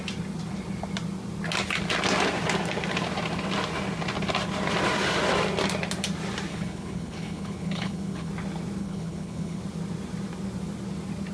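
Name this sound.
plastic bag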